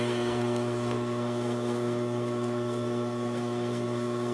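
Steady electrical hum: a low, unchanging drone made of several fixed tones, with nothing else standing out above it.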